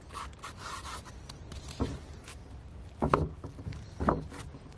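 Gloved hands rubbing a pepper rub into a raw tomahawk steak on a wooden cutting board: soft, irregular scraping and rubbing of meat and spice against the wood, with a few dull thuds as the heavy bone-in steak is pressed, lifted and set back down on the board.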